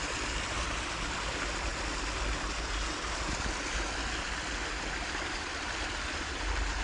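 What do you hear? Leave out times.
Steady rush of water pouring from an outfall and splashing into the river.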